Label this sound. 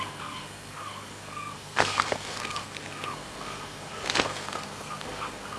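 gull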